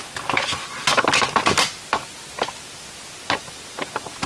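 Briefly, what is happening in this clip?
Handling noise close to the microphone: a run of irregular clicks and taps.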